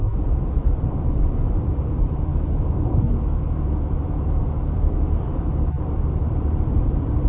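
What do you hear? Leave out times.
Steady low road rumble of a car cruising at about 55–60 mph, with tyre and engine noise heard from inside the cabin.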